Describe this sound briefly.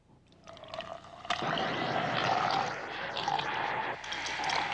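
A few short knocks.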